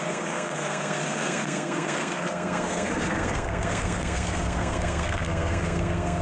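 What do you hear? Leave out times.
Mountain bike rolling down a leaf-covered dirt trail: a steady rush of tyres over dry leaves and dirt with small rattles from the bike.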